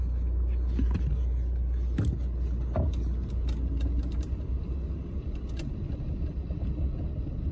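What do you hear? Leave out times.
Steady low rumble of a vehicle's engine and tyres heard from inside the cabin while driving slowly on a dirt trail.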